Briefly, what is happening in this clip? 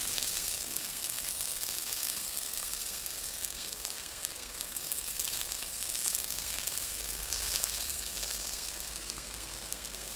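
Potatoes and vegetables frying in a cast iron pan, a steady sizzle with a few small clicks as they are stirred with a wooden spatula.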